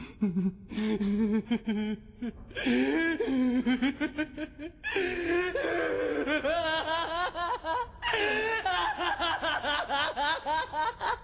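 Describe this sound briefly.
A man laughing maniacally.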